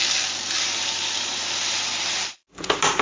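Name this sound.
paper bag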